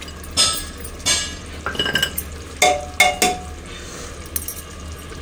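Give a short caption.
Metal spatula-ladle clinking and scraping against the inside of an aluminium pressure cooker while curry is stirred: a string of about eight short knocks, some ringing briefly.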